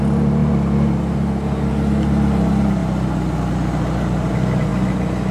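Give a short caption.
Alfa Romeo Stelvio SUV pulling away with its engine revving up in rising pitch, over street traffic. After a cut, a steady low engine drone from cars crawling in city traffic.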